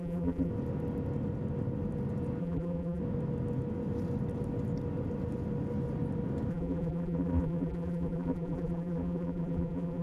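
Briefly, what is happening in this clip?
Airbus A319 cabin noise in flight, heard from inside the cabin: a steady rush of engine and airflow noise with a constant hum held at one pitch. A few faint ticks and rattles come through it.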